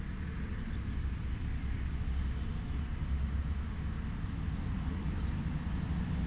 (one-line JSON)
{"title": "hoscheid, sound sculpture, lauschinsel", "date": "2011-06-02 15:34:00", "description": "A Part of the Hoscheid Klangwanderweg - sentier sonore is a sound sculpture entitled Lauschinsel. Here the listener can lay down on his back, place his head in between two wooden tubes and listen to the local ambience - here recorded without the new headphone application.\nmore informations about the Hoscheid Klangwanderweg can be found here:\nProjekt - Klangraum Our - topographic field recordings, sound sculptures and social ambiences", "latitude": "49.95", "longitude": "6.08", "altitude": "493", "timezone": "Europe/Luxembourg"}